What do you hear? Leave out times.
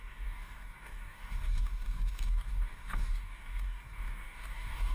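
Mountain bike descending a rough dirt singletrack: tyres rolling over dirt, roots and leaves, with frequent sharp knocks from bumps and a low, uneven rumble that rises and falls with the riding.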